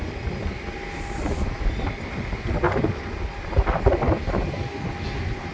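Wind buffeting the microphone over a steady low rumble, with a faint steady tone underneath and a few short knocks and rustles about two and a half and three and a half seconds in.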